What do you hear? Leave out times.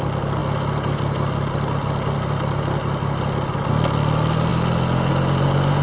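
Yamaha MT-09 motorcycle's three-cylinder engine running at a steady engine speed.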